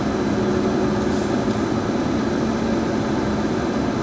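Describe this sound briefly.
Car driving: steady road and engine noise.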